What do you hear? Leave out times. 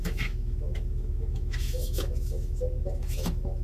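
Playing-card-sized tarot cards being drawn one by one from a deck and laid down on a cloth-covered table: soft sliding swishes and a few light taps, over a steady low hum.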